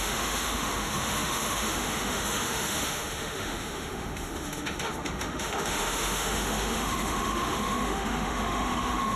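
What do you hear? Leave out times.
A self-loading concrete mixer truck's engine running steadily under load as its loader bucket is lifted and tipped up over the drum.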